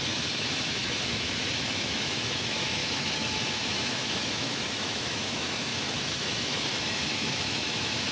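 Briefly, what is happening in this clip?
Wall saw running steadily as it cuts through a wall, a loud, even machine noise that does not let up.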